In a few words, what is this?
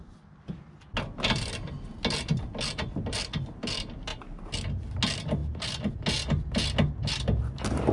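ratchet wrench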